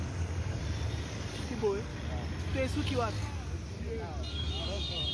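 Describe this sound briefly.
Ride on a motorcycle through city traffic.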